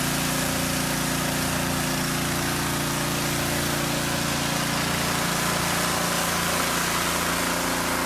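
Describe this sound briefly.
Pressure washer running steadily: the machine's engine drones continuously under the hiss of the high-pressure water jet striking wooden fence boards.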